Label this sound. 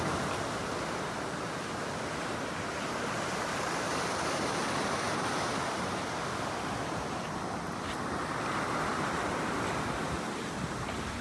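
ambient noise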